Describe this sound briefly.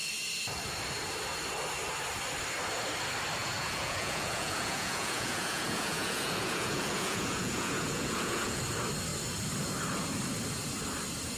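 Twin jet engines of an F-15E Strike Eagle running on the ground with a steady high-pitched whine over a hiss.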